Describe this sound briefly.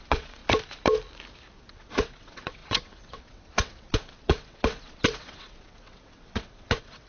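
Hatchet chopping into a dead pine log to cut out resin-rich fatwood.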